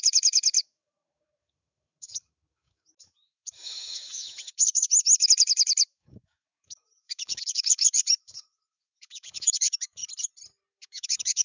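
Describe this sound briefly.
Male olive-backed sunbird singing.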